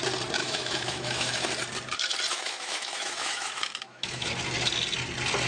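Loose coins, pennies, nickels, dimes and quarters, poured from a glass jug onto the metal tray of a Coinstar coin-counting machine and pushed along by hand, clattering and jingling continuously. A steady low hum runs underneath and drops out for about two seconds midway.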